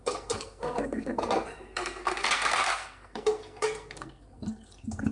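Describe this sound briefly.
Baby bottles knocking and clinking against the sides of a stainless steel pot as they are pushed down into the water, with water sloshing.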